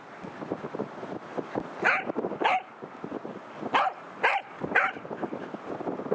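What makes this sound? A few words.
dog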